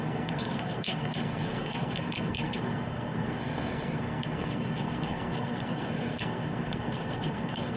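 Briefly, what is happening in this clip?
Reed knife scraping the cane of an oboe reed in short, light strokes: faint, irregular scratches and ticks with brief hissy scrapes. The knife is cutting in the stop that separates the heart from the tip.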